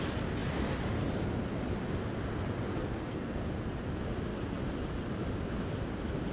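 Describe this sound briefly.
Sea waves breaking and washing over a rocky shore ledge: a steady rush of surf.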